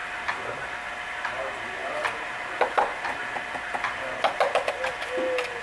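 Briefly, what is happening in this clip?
Hairy woodpecker pecking at tree bark while foraging.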